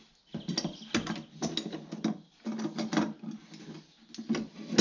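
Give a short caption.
Metal F-clamps with wooden handles clattering and clicking as they are handled, slid along their bars and fitted onto a wooden box panel. There are irregular knocks of metal on wood.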